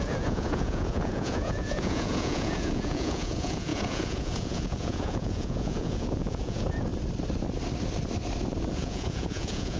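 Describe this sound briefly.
Loud, steady wind rumble buffeting the microphone of a camera carried downhill at speed, over the scrape of the camera-holder sliding across packed, tracked snow.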